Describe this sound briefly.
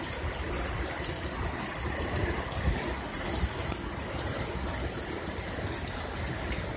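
Heavy rain pouring down in a thunderstorm: a steady hiss of rain with water running off, and a few sharp drip taps now and then.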